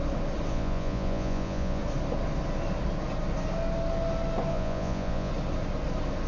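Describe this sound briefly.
Cercanías commuter train heard from inside, slowing alongside a station platform and standing there: steady running and machinery noise.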